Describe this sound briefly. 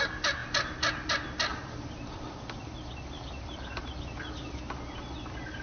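Wild turkey gobbling.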